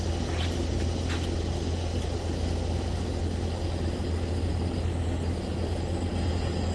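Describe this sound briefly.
A steady low mechanical hum.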